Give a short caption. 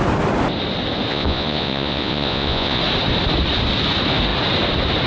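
Whitewater rapids of a rocky river, a steady loud rush of water.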